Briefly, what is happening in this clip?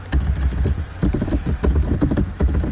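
Typing on a computer keyboard.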